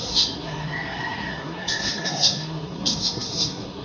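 Felt-tip marker squeaking and scratching across paper in short strokes as digits are written, in clusters, the loudest about half a second in. A faint rooster crow sounds from about a second in, over a steady low hum.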